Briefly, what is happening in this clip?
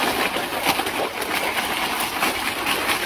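Water running from the tap of a water tank into a plastic bag, over a steady low engine-like hum.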